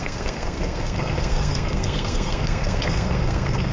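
Spinach gravy simmering in a pan at a gentle boil: a steady low bubbling with many small pops.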